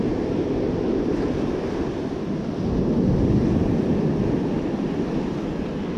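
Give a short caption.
Breaking surf washing up the beach, a continuous rushing that swells and eases as the waves come in, with wind buffeting the microphone.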